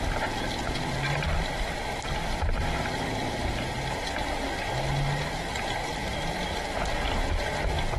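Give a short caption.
Muffled underwater ambience through a GoPro's waterproof housing on a sandy seabed.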